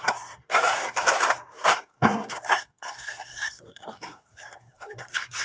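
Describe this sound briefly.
Plasterer's float rubbing and scraping over fresh cement render on a wall, in many short, irregular strokes.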